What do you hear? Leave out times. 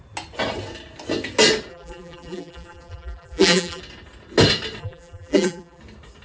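Hand tools and metal engine parts clinking and knocking at irregular intervals during hands-on work around a turbocharger in an engine bay. A few sharp knocks stand out.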